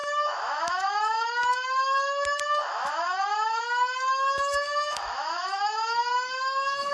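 Simplex fire alarm speaker strobe sounding a whoop evacuation tone: a pitch that rises steadily, cuts off and starts again about every two and a half seconds. Scattered faint clicks sound among the sweeps.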